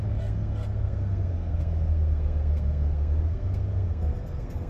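Car driving on a city road, heard from inside the cabin: a steady low engine and road drone that dips slightly in pitch about one and a half seconds in, with a few faint ticks.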